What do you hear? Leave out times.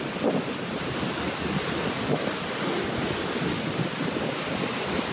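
Steady rush of wind buffeting the microphone over churning water, from the deck of a river car ferry under way.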